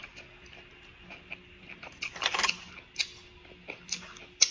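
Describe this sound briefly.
Close-up chewing and mouth sounds of a person eating.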